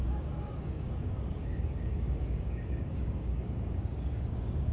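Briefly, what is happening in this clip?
A rooster crowing.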